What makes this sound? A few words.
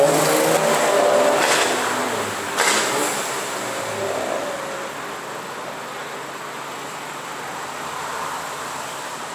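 car engine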